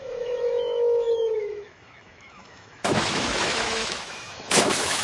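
A single long, slightly falling animal call, then two water splashes: a dolphin leaping out of the sea and dropping back in about a second and a half later.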